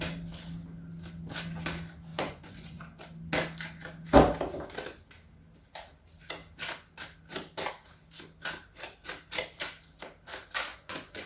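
Tarot cards being handled and shuffled by hand: a run of soft, irregular card clicks and flicks, several a second, with one louder knock about four seconds in.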